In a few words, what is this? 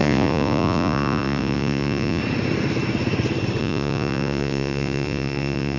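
engine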